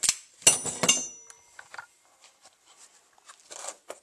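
Small freshly ground steel tabs clinking as they are put down on a workbench: several sharp metallic clinks with a short ring in the first second or so, then fainter taps.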